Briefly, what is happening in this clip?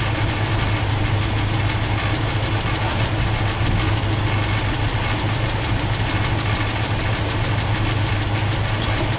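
Chevy 350 small-block V8 idling steadily, with a rattle from the top end that the owner thinks might be a stuck valve lifter.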